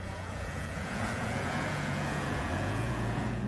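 Kia Sorento off-roader's engine revving under load as its mud tyres spin through a muddy ditch, with a rushing noise of wheelspin and thrown mud that builds and then eases. The engine note rises about two and a half seconds in.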